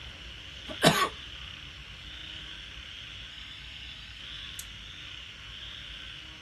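A person coughs once, a short double burst about a second in, over a steady high chirring of night insects. A faint click comes about four and a half seconds in.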